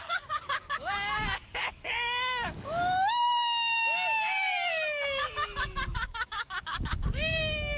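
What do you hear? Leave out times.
Two riders on a reverse-bungee slingshot ride screaming and laughing.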